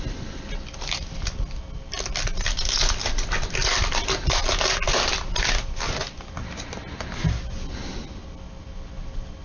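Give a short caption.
A foil trading-card pack wrapper torn open by hand: a few light crackles.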